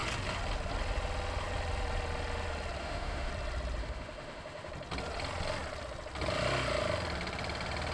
Sound effects > Other mechanisms, engines, machines
MOTO FACTOR 2
Motorcycle Sounds recorded with rode wireless go, mic sticked on to the motorcycle.
150cc, engine, moto, motorcycle, ride, yamaha